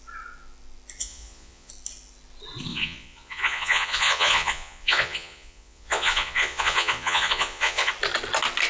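Typing on a computer keyboard: a few scattered key clicks, then a fast, continuous run of keystrokes from about three and a half seconds in.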